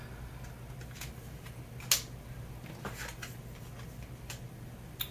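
Tarot cards being handled and laid down, making scattered light clicks and taps, one sharper click a little past one and a half seconds in, over a steady low hum.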